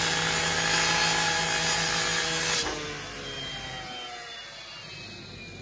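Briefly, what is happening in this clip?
A fire hose nozzle spraying with a loud hiss over the steady tones of the fire engine's pump.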